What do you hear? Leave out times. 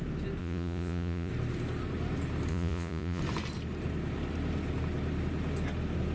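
Steady low rumble of a car's engine and tyres heard from inside the cabin while driving slowly, with a few brief faint clicks or rattles.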